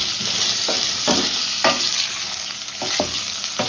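Diced vegetables sizzling as they sauté in a stainless steel pot, with a steady hiss. A wooden spoon stirs them, scraping and knocking against the pot several times; the sharpest knock comes a little under two seconds in.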